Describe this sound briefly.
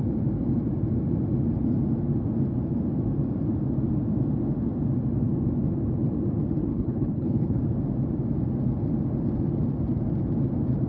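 Airliner cabin noise in flight: a steady low drone of engines and airflow, heard from a window seat inside the passenger cabin.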